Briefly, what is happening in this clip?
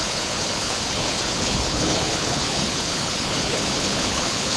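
Heavy rain falling steadily.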